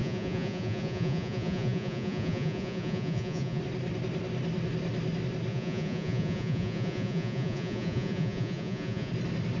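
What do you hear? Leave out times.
Combine harvester running steadily under working load, heard from inside the cab: a continuous engine and threshing drone with a steady low hum, while it harvests wheat and unloads grain through its auger.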